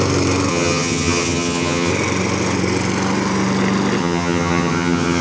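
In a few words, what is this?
lawn mower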